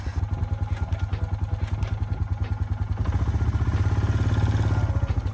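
Honda Foreman 450 ES ATV's single-cylinder four-stroke engine running with an even, rapid beat that grows a little louder about halfway through and eases near the end. There is no clanking or crunching from the transmission: it still shifts and drives properly.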